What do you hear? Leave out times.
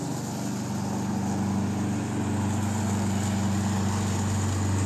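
Walk-behind gasoline lawn mower engine running steadily at constant speed while the mower is pushed across the grass.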